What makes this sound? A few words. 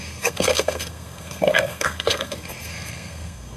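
handling parts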